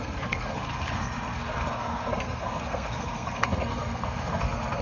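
American Standard Luxor toilet flushing at 1.28 gallons: a steady rush of water swirling round the bowl and draining down the trapway.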